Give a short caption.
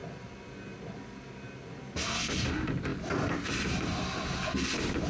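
Haas EC-300 side-mount tool changer cycling.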